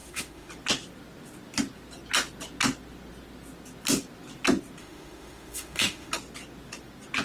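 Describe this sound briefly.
Baseball trading cards being flipped one at a time through a hand-held stack, each card flicked off the front with a short, sharp snap; about a dozen snaps at an uneven pace.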